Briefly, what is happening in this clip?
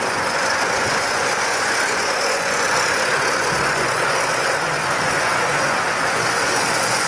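Large-scale model train running on its layout: a steady, even mechanical running noise of the locomotive and wheels on the track, with a few brief dips in loudness.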